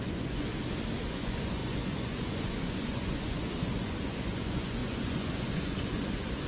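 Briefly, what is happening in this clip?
Steady, even rushing of flowing water on a small river.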